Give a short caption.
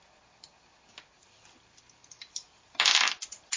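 Metal hand tools clinking on a workbench as a socket is handled and fitted onto a wrench: light scattered clicks.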